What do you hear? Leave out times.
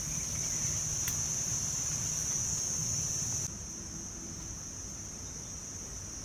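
Insects chirring in a steady, unbroken high-pitched drone over a low rumble.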